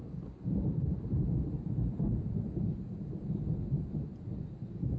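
Thunder rumbling: a long low roll that swells about half a second in and then slowly eases off.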